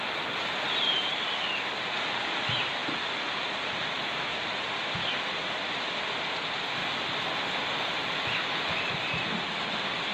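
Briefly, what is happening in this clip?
Heavy rain with muddy runoff water rushing through a flooded yard: a steady, unbroken rush of water.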